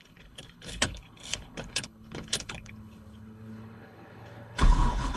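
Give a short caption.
A few clicks.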